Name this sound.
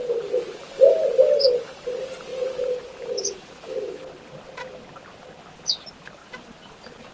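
animal call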